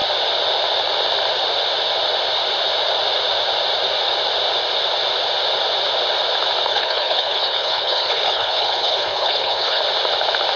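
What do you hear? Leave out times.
Bat detector's speaker giving out a steady static hiss.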